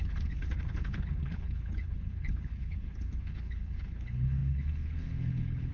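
Car engine and road rumble heard from inside the cabin on a dirt road, with light scattered rattles and knocks. A stronger engine hum comes in about four seconds in.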